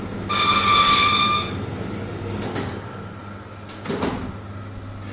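Auto-clamp mini perfect binding machine running with a steady low hum. Its buzzer beeps once for about a second near the start, and there is a short clack about three and a half seconds in.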